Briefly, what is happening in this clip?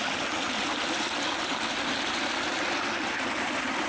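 Shallow water running and splashing as it pours out of concrete culvert pipes and spills over a low mud bank into a channel.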